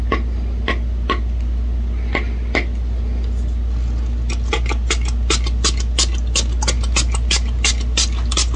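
A few sharp taps while superglue is dotted onto painter's tape. Then, from about halfway, a quick run of spritzes, about three a second, from a small pump-spray bottle of glue activator.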